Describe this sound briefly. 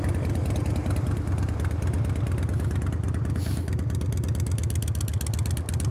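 2006 Harley-Davidson Fat Boy's Twin Cam 88B V-twin idling steadily just after start-up.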